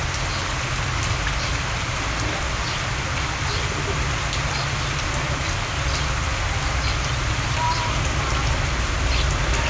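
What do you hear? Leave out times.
Steady outdoor background hiss over a low rumble.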